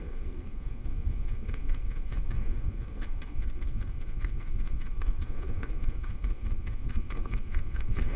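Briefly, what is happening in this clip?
Foam brush dabbing Mod Podge onto a glitter-coated stainless steel tumbler.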